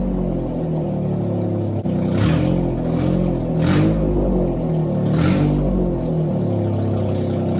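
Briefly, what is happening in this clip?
2004 Toyota Sienna's 3.3-litre V6 running with its catalytic converter out and the exhaust disconnected, loud through the open pipe.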